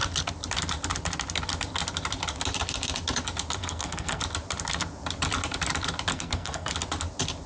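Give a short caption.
Fast, continuous typing on a Razer Pokémon Pikachu edition keyboard with mecha-membrane switches, with a few short pauses. The keys give a click-clack like light mechanical switches, made by a sleeve around each membrane switch rather than by a true mechanical switch.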